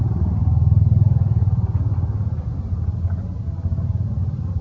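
An engine running steadily with a low hum, loudest in the first second or so and then easing off a little.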